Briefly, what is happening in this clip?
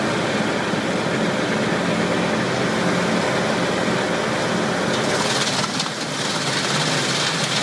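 A Bandit Model 100 wood chipper's Cummins 4B diesel engine, running at a low idle with a few clunks.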